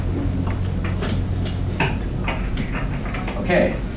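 Light, irregular taps and clicks, as of a pen or stylus working an interactive whiteboard, over a steady low hum, with a brief louder sound just before the end.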